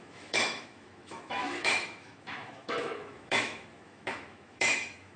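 Repeated sharp knocks on the singed hoof of a cow trotter, about nine blows at a steady pace with a short ring after each, striking to loosen and knock off the hard hoof casing.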